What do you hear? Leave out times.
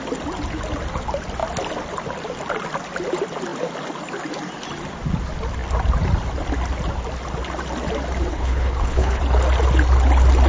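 Fast river in spate, a steady wash of flowing water close by. A low rumble comes and goes.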